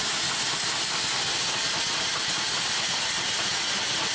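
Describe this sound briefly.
Small single-cylinder double-acting steam engine (2 HP, 2-inch bore by 3-inch stroke) running, with a loud, steady hiss of escaping steam.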